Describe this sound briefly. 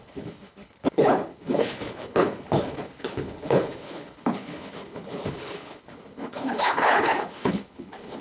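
Cardboard packaging being handled: rubbing and scraping as a printed outer sleeve is slid off a corrugated cardboard box and its lid flaps are folded open.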